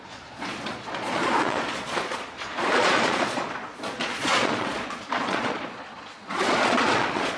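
Motorcycle cover rustling in several long sweeps as it is pulled and gathered off the bike, with one brief sharp sound about four and a half seconds in.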